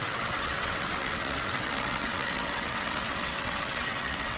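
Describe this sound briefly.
Scania R580 truck's V8 diesel engine idling steadily.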